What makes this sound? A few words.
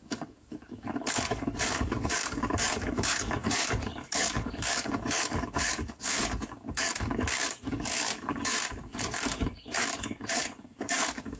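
ratchet wrench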